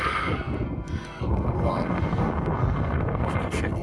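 Wind buffeting the phone's microphone, a steady low rumble, with a brief burst of voice in the first second.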